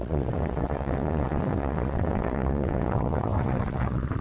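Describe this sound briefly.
Car cabin rumble of engine and road noise while driving.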